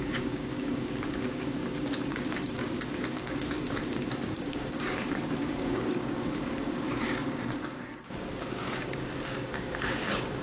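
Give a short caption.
A kitten licking and chewing at a wedge of watermelon: a run of small irregular clicks and smacks over a steady low hum.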